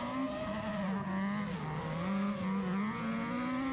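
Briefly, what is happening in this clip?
Mk II Ford Escort engine being driven hard on a circuit.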